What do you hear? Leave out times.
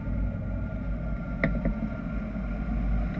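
Wind rushing over the microphone of a camera mounted on a hang glider in flight: a steady low rumble.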